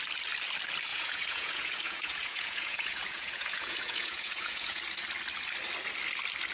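Rainwater runoff trickling and splashing steadily down the mountain slope after a night of heavy rain. It cuts off suddenly near the end.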